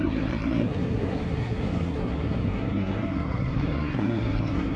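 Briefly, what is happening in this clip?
Dirt bike engine running hard on a motocross track, its pitch repeatedly rising and falling as the throttle is opened and closed, over a steady rush of noise.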